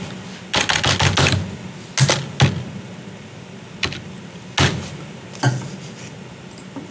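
Computer keyboard keystrokes: single taps, a quick run of about six keys a little over half a second in, then scattered single taps that stop about five and a half seconds in.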